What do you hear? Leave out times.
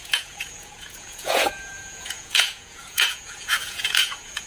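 Irregular sharp clicks and taps of hands handling a 15-inch speaker's metal basket while pressing a freshly glued spider (damper) into place around the voice coil. A faint steady high whine runs underneath.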